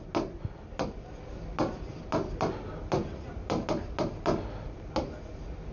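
Pen tapping and clicking against a writing board while short strokes are drawn, about a dozen sharp taps at an irregular pace.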